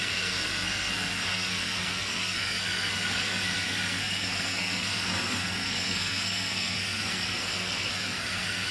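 Steady low hum with an even hiss inside a car with the ignition on, unchanging throughout.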